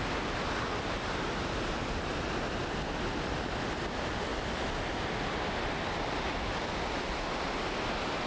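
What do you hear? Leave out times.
Ocean surf breaking on a sandy beach: a loud, steady wash of noise, with wind on the microphone.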